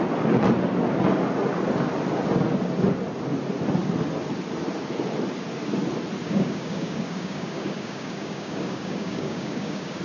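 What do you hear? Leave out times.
Steady rain hissing.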